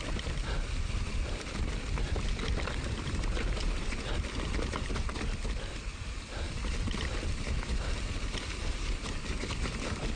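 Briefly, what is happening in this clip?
Mountain bike descending a rough trail of rocks under wet leaves: tyres crunching through the leaf litter and the bike rattling, with many sharp clicks and knocks over the rocks. A steady low rumble of wind on the microphone lies under it.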